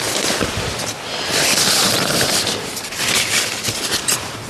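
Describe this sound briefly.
A zipper pulled in several quick strokes, each a short rising zip.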